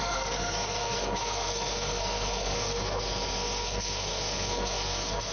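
Gravity-feed spray gun hissing steadily as it sprays base-coat paint onto a car body, with a few faint ticks along the way.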